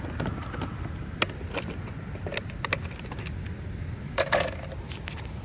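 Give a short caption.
Scattered small clicks and taps of hands handling an RC outrigger boat's hull and hatch.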